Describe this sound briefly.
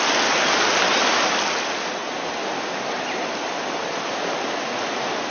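Shallow river rushing over a rocky riffle, a steady hiss of running water.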